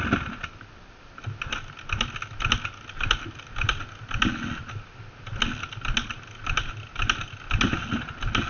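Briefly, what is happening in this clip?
Dirt bike ridden slowly over bumpy grass.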